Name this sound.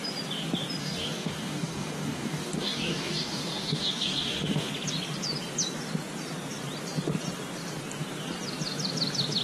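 bird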